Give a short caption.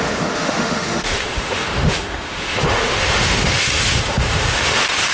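Old Faithful Geyser erupting: a steady rush of water.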